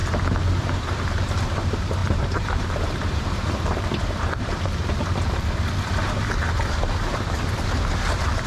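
Toyota Land Cruiser 80 series' 4.5-litre straight-six engine running steadily off-road, with a dense patter of small hits over it.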